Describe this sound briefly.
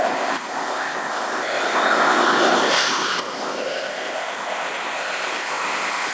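Road vehicles driving by, with engine and tyre noise.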